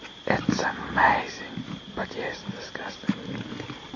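Spotted hyenas chewing and tearing at a carcass: irregular crunches and rips, loudest about a second in, over a steady high cricket trill.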